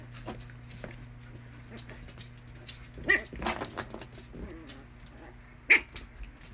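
Small dogs at play: a puppy and a small adult dog tussling, with two short, sharp yaps, about three and five and a half seconds in, and lighter scuffling sounds between them. A steady low hum runs underneath.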